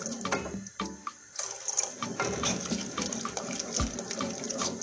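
Wooden spoon stirring a boiling sauce in a metal pot: wet sloshing and bubbling with many small scrapes and clicks of the spoon against the pot, as cornstarch slurry is stirred in.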